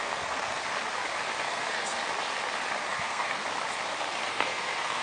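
Steady hiss of rainforest background noise, with a couple of faint, short high chirps about two and three and a half seconds in.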